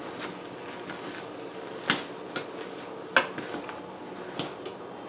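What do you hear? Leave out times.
A metal hand potato masher knocking against a stainless steel saucepan as soft boiled potatoes are mashed. There are scattered single clinks.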